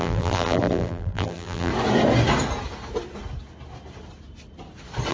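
Scraping and knocking of a thin metal rod probing among objects in a narrow gap between walls, in several irregular bursts with a sharp click.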